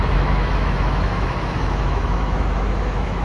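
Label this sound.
bus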